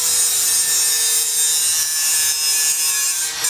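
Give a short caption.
Construction tool noise.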